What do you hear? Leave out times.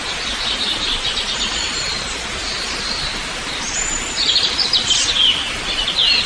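Several songbirds chirping and singing over a steady outdoor background hiss.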